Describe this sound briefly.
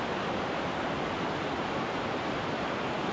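Fast mountain river water rushing, a loud, steady, unbroken rush of water.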